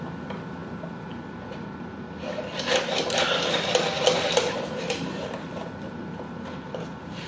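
Close-up mouth sounds of drinking soda through a straw from a fountain cup: sipping and swallowing, with a louder stretch of rapid crackling clicks from about two and a half to four and a half seconds in.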